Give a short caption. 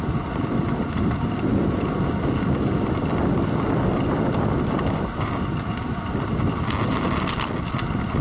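Steady low rumble and rush of wind on a handlebar-mounted GoPro Hero 2 as a bicycle rolls along a paved path, mixed with tyre and handlebar vibration noise, with a few faint knocks from bumps in the path.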